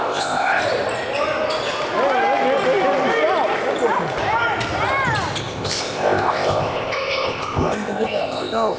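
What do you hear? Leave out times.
Basketball dribbled on a hardwood gym court during live game play, with players and spectators shouting over one another throughout.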